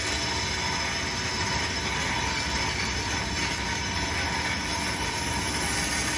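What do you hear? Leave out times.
Stationary power saw running steadily while its blade cuts through a small hardwood block.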